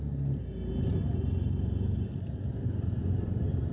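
A motor vehicle engine running close by, a steady low note, amid road traffic.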